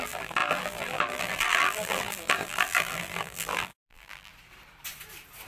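A long metal ladle scraping and stirring a thick yellow mixture in a large aluminium pot, in quick irregular strokes. After a sudden break about three and a half seconds in, a steadier, quieter sound as a thin stream of oil is poured into the empty pot.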